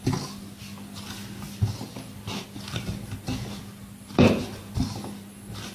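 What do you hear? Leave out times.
Stiff pasta dough being kneaded by hand in a bowl.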